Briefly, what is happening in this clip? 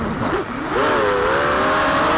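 Motors and propellers of a Gravity 250 FPV racing quadcopter whining, heard through its onboard camera.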